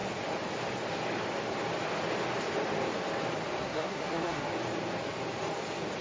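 Heavy rain beating on a window pane, a steady dense patter without pauses.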